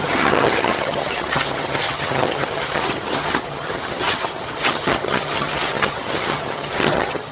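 Clothes rustling as a man pulls off his jacket and shirt, with feet shifting in leafy undergrowth: soft, scattered rustles and small crackles.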